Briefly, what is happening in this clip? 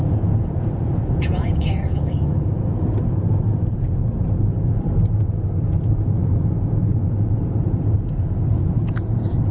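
Road noise inside a moving car's cabin: a steady low rumble of engine and tyres.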